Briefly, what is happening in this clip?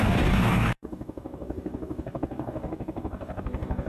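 Helicopters in three short takes. First a large military transport helicopter hovering close.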